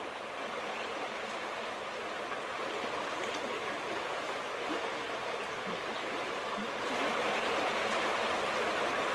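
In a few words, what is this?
stream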